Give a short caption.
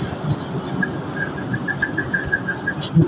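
Steady, high insect drone, with light rustles and knocks from leaves being handled.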